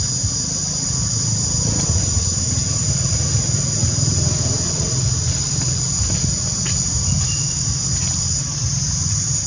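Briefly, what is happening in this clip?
Steady high-pitched drone of an insect chorus, its pitch stepping slightly a few times, over a low rumble.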